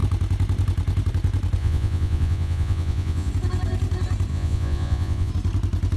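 Polaris RZR side-by-side's engine idling with a steady, even low pulse of about eleven beats a second.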